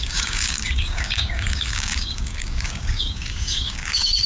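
German shepherd puppies mouthing and chewing toys and a blanket: faint rustling and small clicks, with a brief rapid high-pitched chirping near the end.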